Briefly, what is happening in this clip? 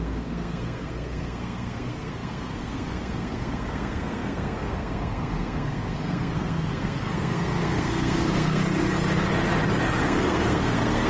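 Street traffic: car engines running and passing.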